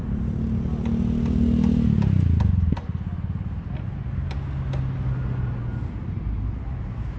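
A motor vehicle engine running, dropping in pitch and level about two and a half seconds in, then a lower steady hum. A few sharp knocks sound in the middle.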